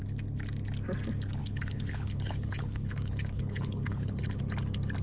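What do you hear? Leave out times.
A Maltese dog lapping water from a small plastic cup: a run of quick, irregular wet tongue clicks over a steady low hum inside the car.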